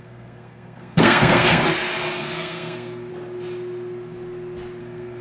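A bottle of white Zinfandel bursting inside a running microwave oven: a sudden loud bang a little over half a second in that dies away over a second or so. The oven's steady hum goes on underneath, with a few faint ticks afterwards.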